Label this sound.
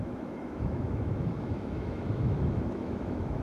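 diesel engine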